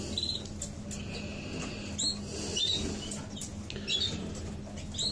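Canary nestlings begging for food: thin, high squeaky cheeping, with a few short louder chirps breaking out every second or so.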